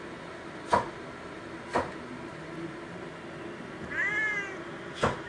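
A Siamese cat gives one short meow, rising then falling in pitch, about four seconds in. Sharp clicks, louder than the meow, sound twice in the first two seconds and once more near the end, over a steady low hum.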